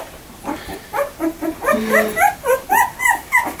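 Young boxer puppy whimpering: a quick run of short, high squeaks, a few a second, starting about a second in.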